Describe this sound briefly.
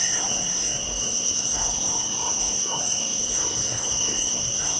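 Night chorus of crickets and other insects, a steady high-pitched trilling at two pitches.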